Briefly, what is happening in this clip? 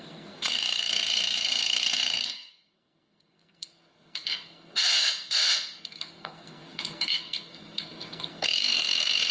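Pneumatic air hammer driving wheel studs through a truck's front brake rotor hub, steel hammering on steel.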